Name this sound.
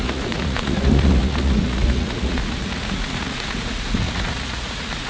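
thunderstorm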